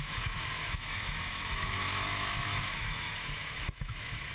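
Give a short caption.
Modified 196cc GX200-type single-cylinder kart engine driving a kart around a track, heard from on board.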